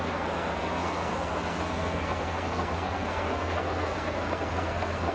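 Dump truck's diesel engine running steadily with a low hum as the truck tips out a load of sand.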